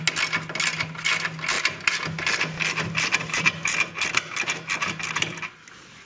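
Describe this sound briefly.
Ratchet wrench clicking rapidly while the bolts holding a washing-machine motor are unscrewed. It goes in two long runs of fast clicks with scattered clicks between and after.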